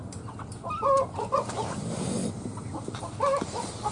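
Chickens clucking: a few short pitched clucks about a second in and again past the middle.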